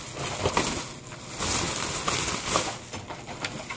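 Thin plastic shopping bag rustling and crinkling on and off as hands dig through it and pull it open.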